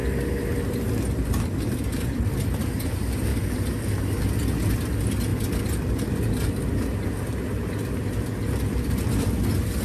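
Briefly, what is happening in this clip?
Toyota ambulance driving on an unpaved dirt road, heard from inside the cab.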